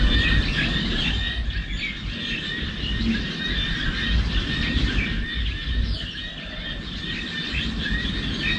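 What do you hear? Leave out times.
Birds chirping and calling in a steady background chorus of many short chirps.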